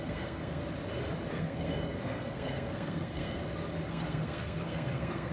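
Axle-tube face-and-center machine running: a steady mechanical hum with several held tones, low and high, and faint scattered ticks.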